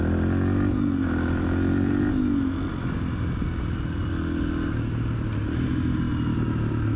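Yamaha dirt bike's engine under way on a gravel trail. Its pitch climbs and drops back twice in the first few seconds as the rider changes gear, then it runs steadier and a little quieter.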